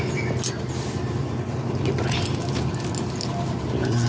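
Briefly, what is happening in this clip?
Steady low background hum.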